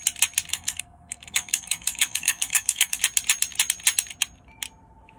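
Toy cap gun's hammer clicking fast as the double-action trigger is pulled over and over, about seven clicks half a second in two runs, then two single clicks near the end. The caps are not going off: a cap is stuck in the gun.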